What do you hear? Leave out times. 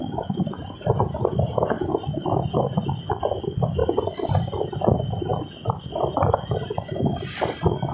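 Fast, irregular rattling and clicking inside a moving car, of the kind a loosely mounted camera or cabin trim makes as it shakes with the road. A faint steady high whine runs under it.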